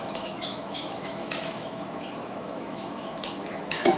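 Wire strippers taking the insulation off the ends of an 18-gauge speaker cable: a few faint clicks and snips, the sharpest about three and a half seconds in and again just before the end, over a faint steady background hiss.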